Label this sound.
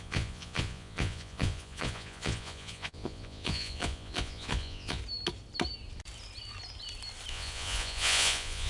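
hatchet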